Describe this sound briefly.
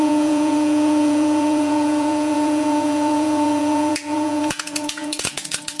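A hydraulic press's pump running with a steady, pitched hum.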